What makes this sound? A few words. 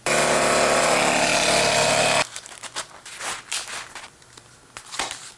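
leatherworking tools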